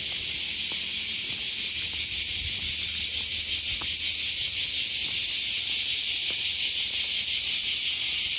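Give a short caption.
Cicadas buzzing in a dense, steady high-pitched chorus that grows gradually louder.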